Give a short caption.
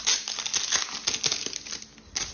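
A stack of trading cards being handled.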